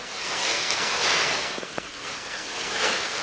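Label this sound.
skis on snow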